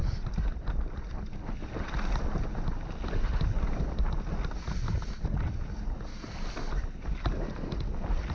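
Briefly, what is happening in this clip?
Wind buffeting a mountain biker's action-camera microphone, over the continuous rattle and clatter of the bike descending a rough, stony dirt trail.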